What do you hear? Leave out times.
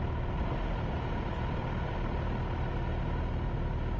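Vehicle engine idling steadily at a standstill, a constant low drone with a thin steady hum above it.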